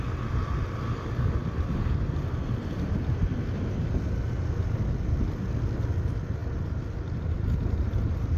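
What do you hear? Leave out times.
Motorbike riding along a road: steady low wind rumble on the microphone with the engine running underneath.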